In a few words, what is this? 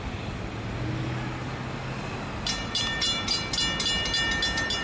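train horn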